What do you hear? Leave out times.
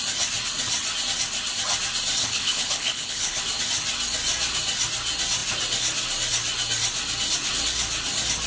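Coffee beans tumbling and rattling inside a hand-cranked drum roaster as it is turned steadily.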